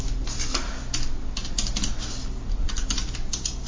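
Scientific calculator keys being pressed in a run of short clicks while a subtraction is entered.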